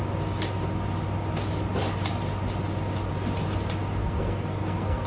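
Steady hum of a room air conditioner, with a few faint clicks and rustles as small items are handled and packed into a handbag.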